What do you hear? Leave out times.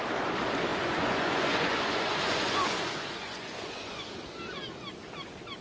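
Ocean waves on a shore.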